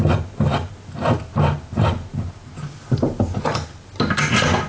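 Cast-iron drill press vise being tightened by hand, its screw handle cranked round in a series of short scraping strokes about three a second. A louder clatter about four seconds in.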